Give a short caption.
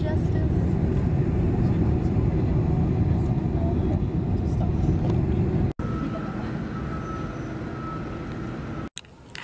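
Steady low rumble of an airliner cabin in flight, the jet engines and airflow heard from inside, broken off abruptly several times where short clips are cut together.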